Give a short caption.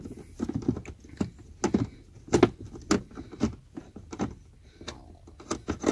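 Irregular small clicks and metallic taps of a Phillips screwdriver turning a screw out of the plastic dash trim below the stereo bezel.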